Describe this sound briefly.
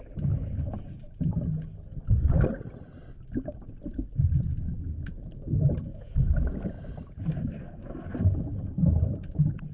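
Underwater sound of a scuba diver working at a boat's propeller shaft.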